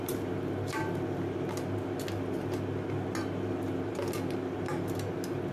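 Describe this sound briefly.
A plastic spoon clinking and scraping against a stainless steel plate as fried pork cubes are pushed off into a pot of boiling water.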